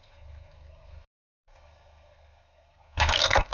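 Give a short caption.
Objects crushed under a car tyre.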